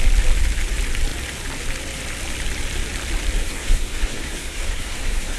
Ibagué, Tolima, Colombia - Fuiente
Fuente centro de Ibaguè- Fountain downtown ibaguè